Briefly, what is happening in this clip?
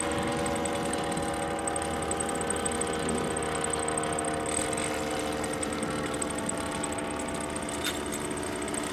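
Paramotor engine and propeller running with a steady drone.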